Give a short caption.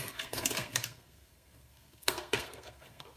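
Loose wires being pulled out of a Subaru engine wiring harness by hand: plastic-insulated wires rustling, scraping and ticking against each other and the bench in irregular bursts with short pauses.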